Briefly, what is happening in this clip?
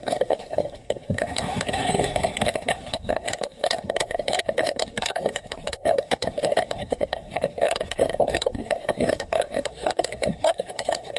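Camera mounted on a dog, jostled as the dog moves about: a dense, continuous clatter of small knocks and rubbing on the mount.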